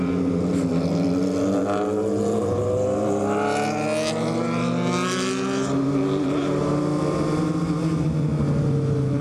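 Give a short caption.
Motorcycle engine under the rider, accelerating with its pitch climbing and dropping back at each gear change.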